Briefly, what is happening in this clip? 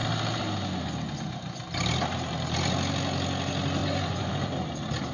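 Diesel engine of a JCB backhoe loader running under load as the machine drives.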